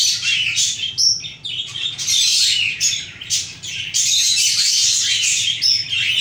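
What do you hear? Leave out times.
Budgerigars chirping in a dense, rapid, high-pitched chatter that goes on with only brief pauses.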